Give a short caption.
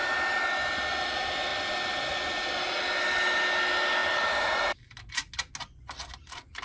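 Electric heat gun blowing steadily with a faint high whine, shrinking red heat-shrink tubing over a battery cable's crimped lug.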